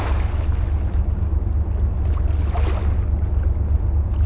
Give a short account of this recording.
A boat is dredging the Seine river, it makes a permanent deaf sound.